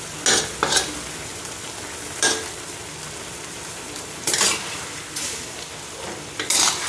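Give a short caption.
Bitter melon and egg sizzling in a metal wok, with a metal spatula scraping and clinking against the pan at irregular intervals as the food is stirred and turned.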